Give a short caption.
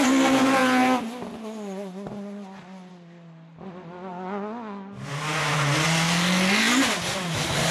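Rally car engines at high revs on tarmac stages, pitch climbing and dropping through gear changes and braking downshifts.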